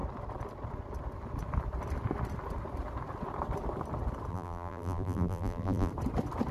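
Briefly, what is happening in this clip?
The 4-inch-wide fat tyres of an electric fat-tire bike rolling over a loose, stony gravel trail: a continuous crunching rumble with frequent irregular clicks and knocks from the stones.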